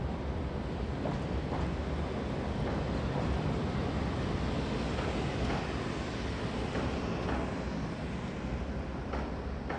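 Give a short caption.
Articulated tram rolling past on street track: a rumble that builds as it comes closer and fades as it moves away.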